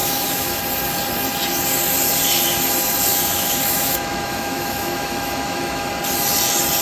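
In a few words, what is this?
wood lathe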